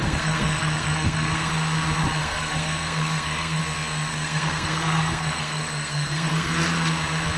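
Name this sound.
tricopter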